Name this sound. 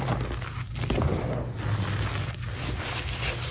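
gym chalk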